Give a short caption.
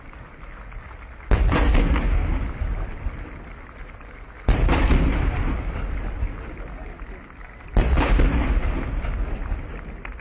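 Ceremonial artillery salute.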